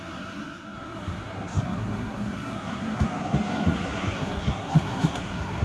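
Frankfurt U-Bahn U5-25 light-rail train pulling out of the station and running past, getting louder from about a second in. Steady wheel-on-rail noise is broken by repeated low clunks from the wheels running over the track.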